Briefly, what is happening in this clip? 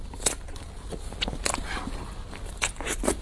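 Close-miked eating: a person chewing soft, creamy food.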